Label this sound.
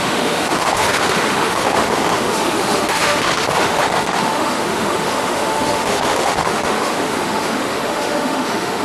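fireworks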